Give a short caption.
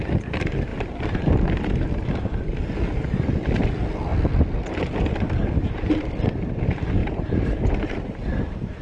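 Wind buffeting the microphone of a camera on a mountain bike ridden fast along dirt singletrack, over a steady rumble of knobby tyres on dirt and many small rattles and knocks from the bike over bumps.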